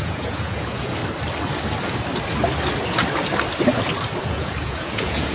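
Wind rumbling on the microphone over sea water lapping against shore rocks, with a few faint small ticks near the middle.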